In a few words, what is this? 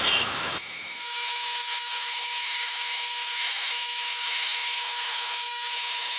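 belt grinder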